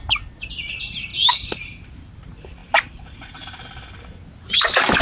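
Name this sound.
chicken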